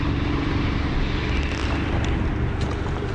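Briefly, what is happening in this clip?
Steady rush of river water and rain.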